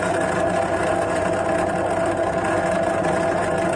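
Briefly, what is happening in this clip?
Bench drill press running, its twist bit cutting into a hollow metal bar.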